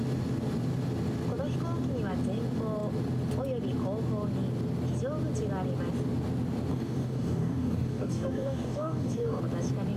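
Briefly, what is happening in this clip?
The ATR 42-600's Pratt & Whitney PW127 turboprop engine idling with its propeller turning slowly, heard inside the cabin as a loud, steady drone with a low hum. Faint voices come through over it.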